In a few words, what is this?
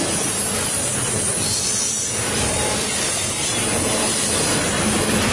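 train horn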